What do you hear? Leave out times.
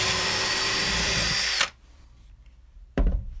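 Cordless drill with a stepped pocket-hole bit boring two pocket holes through a jig into a wooden board.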